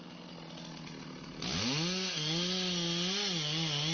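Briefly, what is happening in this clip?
Large two-stroke chainsaw cutting into trembesi (rain tree) wood at full throttle, its engine note wavering as the chain loads up in the cut.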